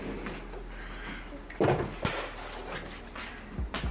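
Two sharp knocks about half a second apart, roughly two seconds in; the first is duller and the louder of the two. They are household impacts in a kitchen, over a low steady hum.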